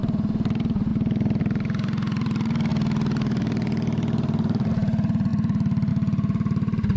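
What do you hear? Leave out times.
Brand-new Tillotson 212 single-cylinder four-stroke engine on a mini bike, running steadily as the bike is ridden, with its governor still fitted.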